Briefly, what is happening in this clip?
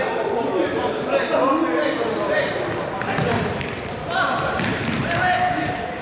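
Futsal game sound in a large sports hall: players' voices calling out, with the sharp thuds of the ball being kicked and bouncing on the wooden floor, all echoing.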